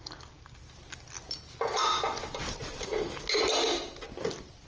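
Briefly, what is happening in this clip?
Metal suspension parts and hardware clinking and scraping as they are handled.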